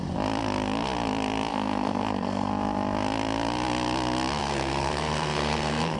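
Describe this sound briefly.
Onboard sound of a Yamaha YZ400F dirt bike's 400 cc four-stroke single-cylinder engine being ridden hard on a grass track. The engine note repeatedly climbs under throttle and drops back as the rider shifts and backs off.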